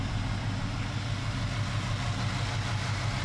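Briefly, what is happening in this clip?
1987 Chevy C10 pickup's 305 small-block V8 idling steadily.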